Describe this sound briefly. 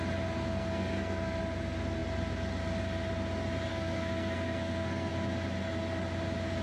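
Steady mechanical hum from a running machine, with a constant high whine over a low drone, unchanging throughout.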